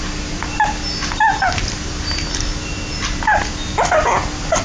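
Shih Tzu dog whimpering: a series of short, high-pitched cries, some coming in quick pairs.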